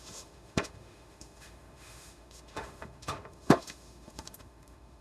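Kitchen knife cutting oyster mushrooms into small chunks on a paper plate: about five separate sharp taps as the blade goes through and strikes the plate, the loudest about two-thirds of the way through.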